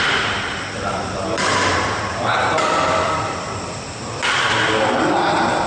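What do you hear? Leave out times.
Badminton rally.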